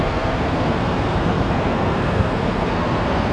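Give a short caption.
River rapids rushing over rock: a steady, unbroken rush of white water.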